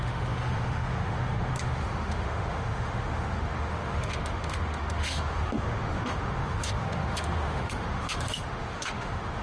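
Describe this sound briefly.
Metal parts of key-in-knob door locks clicking and clinking as they are handled and taken apart by hand for rekeying.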